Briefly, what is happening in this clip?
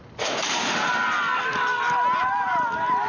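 Steady outdoor crowd background.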